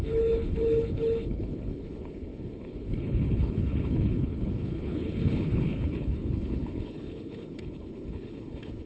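Strong wind buffeting the microphone throughout. In the first second and a half a Minelab Sovereign GT metal detector gives three short, even beeps, its audio signal for a metal target under the coil.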